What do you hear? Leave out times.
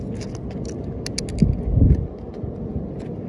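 Small tool scraping and picking at a turtle's shell, giving scattered light clicks and scrapes over a steady low rumble.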